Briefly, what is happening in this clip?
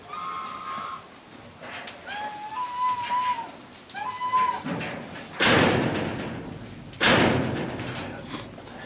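Three loud bangs of an animal enclosure being knocked, each ringing on for a moment.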